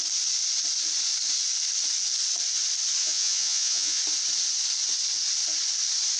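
Onions and tomato pieces sizzling steadily in coconut oil in a nonstick frying pan, stirred with a wooden spatula that makes frequent light scrapes and taps against the pan.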